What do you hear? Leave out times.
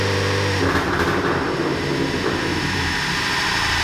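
Volkswagen Jetta's engine at full throttle on a chassis dynamometer, its pitch climbing slowly and steadily through one long power run.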